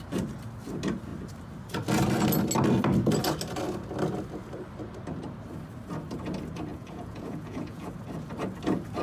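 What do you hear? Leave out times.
Light clinks and rattles of metal parts being handled as a steering-column drop clamp is fitted to the steel dash bar.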